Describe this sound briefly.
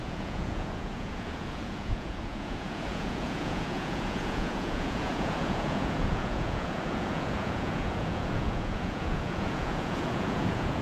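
Ocean surf washing in steadily, with wind rumbling on the microphone.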